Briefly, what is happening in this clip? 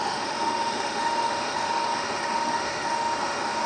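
Stand mixer motor running at high speed with its wire whisk beating icing in a stainless steel bowl, a steady mechanical whir.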